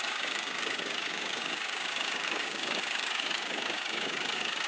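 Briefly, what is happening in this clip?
Vintage Fordson tractor's engine running steadily under load as it pulls a plough through the ground.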